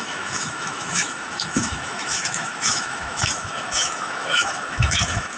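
Footsteps squelching and splashing through wet sand and shallow muddy water: a string of irregular soft wet steps, with one louder thud about four and a half seconds in, over a faint steady hiss.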